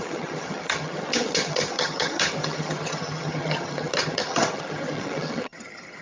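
Metal utensil beating thick gram-flour batter in a glass bowl: irregular sharp clicks of metal on glass over a soft wet mixing sound. It stops abruptly about five and a half seconds in, and a couple of single clicks follow.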